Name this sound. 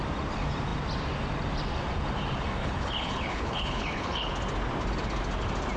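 highway traffic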